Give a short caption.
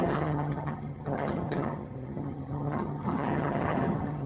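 Excavator engine running steadily.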